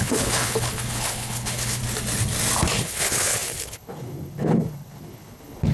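Dense rustling and crackling of things being handled, with small knocks mixed in; it stops about three and a half seconds in, leaving a couple of short knocks.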